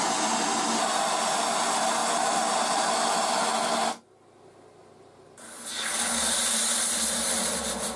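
Gas blowtorch flame hissing steadily as it heats the steel jaws of the pliers for tempering, cut off abruptly about four seconds in. After a short near-silent gap, a hissing sizzle with a low rumble as the hot pliers are quenched in a bottle of water.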